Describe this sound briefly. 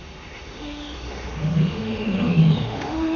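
Low wild-animal calls.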